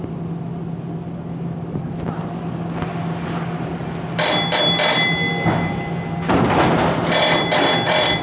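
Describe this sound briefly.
Mine shaft signal bell at the cage landing ringing in six short bursts, a code signal to the winder as a loaded ore tub is pushed into the cage, over a steady machinery hum.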